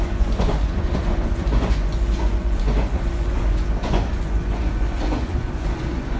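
Cabin of a diesel railcar running along the line: a steady low rumble with a constant drone, and the clack of wheels over rail joints about once a second.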